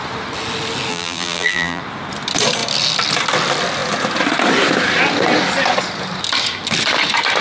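BMX bike rolling over concrete, with steady tyre noise and a denser run of knocks and clatters from about two seconds in as it rides through the bowl.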